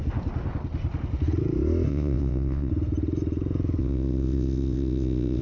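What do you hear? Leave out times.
Dirt bike engine under way.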